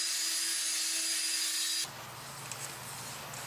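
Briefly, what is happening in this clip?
Rust scale being scraped out of the wheel-bearing bore of a rear steering knuckle, ahead of fitting a new wheel bearing.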